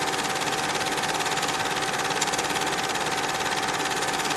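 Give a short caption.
Steady mechanical whirr of a running film projector with a constant hum, unchanging throughout.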